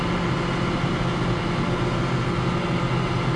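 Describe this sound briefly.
A modern New Holland tractor's diesel engine idling steadily, heard from inside the cab, with a strong, even hum.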